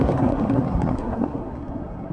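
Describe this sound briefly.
A Rolls-Royce Cullinan driving on a rough track.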